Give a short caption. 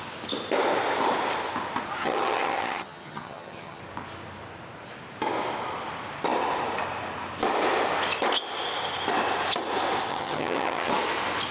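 Tennis balls struck by rackets and bouncing on a hard court, sharp pops that echo and ring on in a large indoor hall, with a quieter pause between points.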